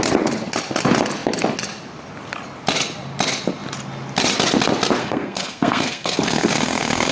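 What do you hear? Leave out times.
Paintball markers firing in rapid, irregular volleys, many sharp pops overlapping.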